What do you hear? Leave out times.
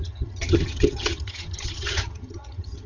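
Clear plastic packaging bag crinkling and rustling as it is handled and opened.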